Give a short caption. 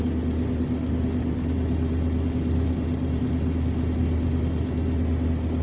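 Bus engine and air compressor running, heard from inside the saloon as a steady low drone with a constant humming tone on top.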